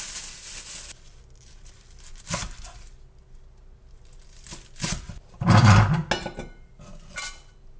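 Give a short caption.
Chef's knife cutting garlic chives on a wooden cutting board: scattered knocks of the blade against the board.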